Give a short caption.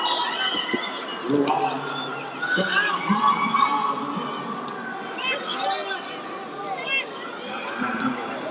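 Scattered shouts and calls from people around a college wrestling mat, overlapping and irregular, with no clear words.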